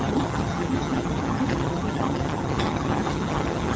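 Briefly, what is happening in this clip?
A 2 ft gauge steam-hauled train running, heard from its carriage: a steady rumble of wheels on the track with faint ticks over the rail joints.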